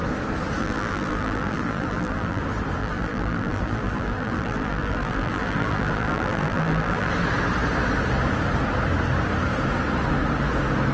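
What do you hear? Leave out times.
Steady road traffic on a wide multi-lane city street.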